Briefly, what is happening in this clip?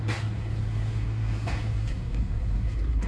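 Steady low hum with a few sharp clicks scattered through it, from small parts and tools being handled on a workbench.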